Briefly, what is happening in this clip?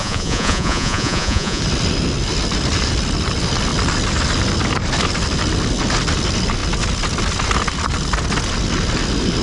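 Mountain bike riding down a rough, technical trail: steady wind rumble on the microphone, tyre noise and frequent knocks and rattles from the bike over rough ground.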